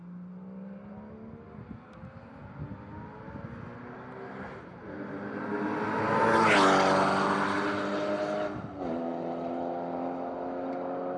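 A car on a race circuit accelerates hard down the straight and passes close by, its engine note rising as it approaches and dropping in pitch as it goes past. A couple of seconds later the note steps down once, an upshift, and it pulls away.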